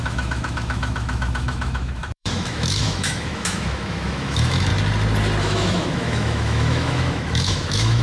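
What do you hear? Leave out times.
Dump truck engine running steadily while its tipper bed is raised. After a cut, another truck's engine runs louder, with a few short, sharp knocks.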